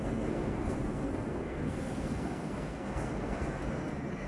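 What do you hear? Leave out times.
81-717.6K metro train running past along a station platform.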